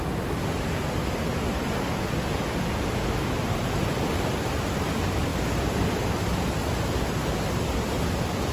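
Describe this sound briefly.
Whitewater rapids of Johnston Creek rushing through a narrow rock canyon.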